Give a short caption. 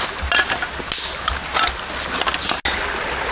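Irregular sharp clicks and snaps of hard objects being handled, over the steady wash of a stream.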